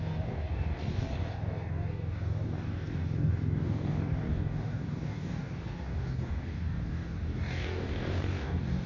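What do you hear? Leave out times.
A steady low engine hum, like a motor vehicle running, with brief noisier swells.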